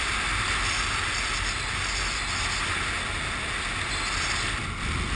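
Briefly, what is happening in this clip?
Harley-Davidson Sportster V-twin running steadily at road speed, heard through a steady rush of wind over the handlebar-mounted camera's microphone.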